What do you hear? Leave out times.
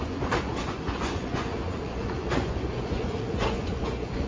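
Hiroden 800-series tram no. 808 rolling in along the platform, its steel wheels clacking irregularly over the points and rail joints above a steady low rumble of the running gear.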